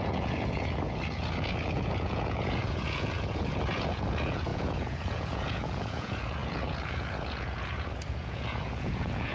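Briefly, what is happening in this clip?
Cessna 182 Skylane's propeller and piston engine running at low power as the plane taxis, a continuous drone that swells unevenly.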